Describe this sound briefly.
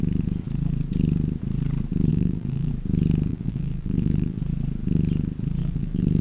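A domestic cat purring steadily.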